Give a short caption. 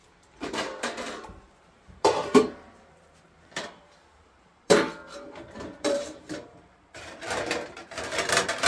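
Dishes being gathered and stacked: metal trays, pans, plastic plates and cutlery knocking and clattering together in irregular clusters, with short pauses between.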